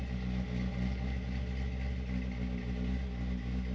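LS-swapped V8 engine of a Ford F-150 pickup running at a steady idle while the truck rolls slowly.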